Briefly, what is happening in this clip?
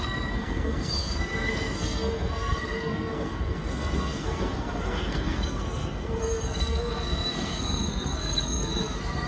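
NYC subway train running on curving track: a steady rumble with the wheels squealing in several high tones that come and go.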